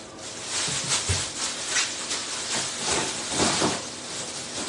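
Frying pan of tomato sauce with freshly added frozen parsley sizzling on the hob, with irregular crackles and pops.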